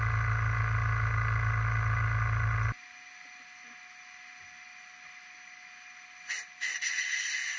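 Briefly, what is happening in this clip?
CNC milling machine chamfering an aluminum part under flood coolant.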